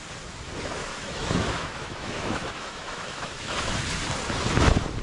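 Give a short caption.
Snowboard sliding through powder snow, a rushing hiss that swells and fades several times, with wind buffeting the microphone.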